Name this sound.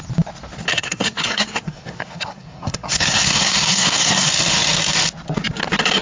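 arc welder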